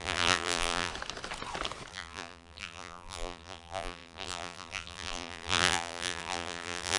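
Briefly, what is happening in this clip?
Ruffles ridged potato chips crunched and chewed close to the microphone: a steady run of crisp, irregular crunches with brief lulls between mouthfuls.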